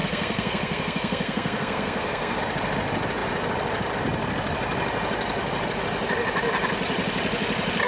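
Vintage motorcycle-and-sidecar's engine running steadily as the bike rides along, a fast, even beat of firing pulses.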